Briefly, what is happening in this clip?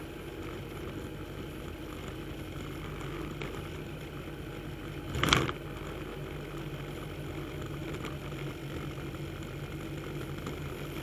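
Engine of a vehicle driving steadily along a street at moderate speed.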